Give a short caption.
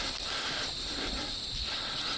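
A steady, high trill of crickets and other insects in the grass, with soft rhythmic swishing footsteps through the grass.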